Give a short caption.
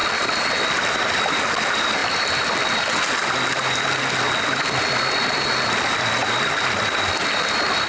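Steady rush of a river flowing over rocks.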